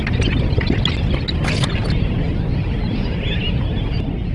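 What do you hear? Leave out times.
Seabirds calling around the boat, with scattered short clicks and scrapes of a fillet knife working on a plastic cutting board.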